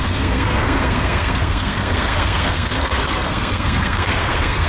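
Wind buffeting the microphone: a steady low rumble with broad rushing noise.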